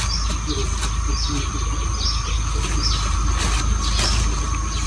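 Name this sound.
plastic bag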